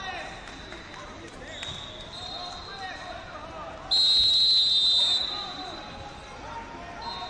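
Referee whistles in a busy wrestling hall. A loud, shrill blast lasting just over a second comes about four seconds in and stops the match. Fainter whistles from other mats sound before it, over the chatter of a crowd.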